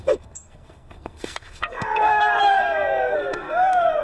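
Cricket fielders shouting together in celebration of a wicket. Their long, drawn-out cry of several men's voices starts about halfway in and falls in pitch. Just before it come a couple of sharp knocks, as the ball hits the stumps.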